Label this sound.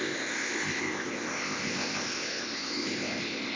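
train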